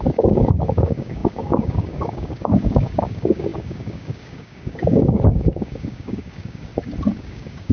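Heavy rain and gusting wind buffeting a Nest outdoor security camera's microphone: an uneven rumbling roar with scattered ticks of drops, surging about half a second in and again around five seconds.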